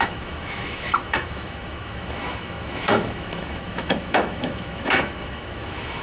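About ten sharp, irregular clicks and taps from a hand-held coolant system pressure tester being worked at the engine's coolant fitting, the loudest a little after four and a half seconds in.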